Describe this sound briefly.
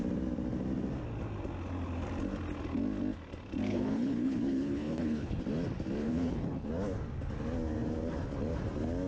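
The KTM 300 XC-W TPI's fuel-injected two-stroke single-cylinder engine revving up and down over and over as the dirt bike is ridden along a trail.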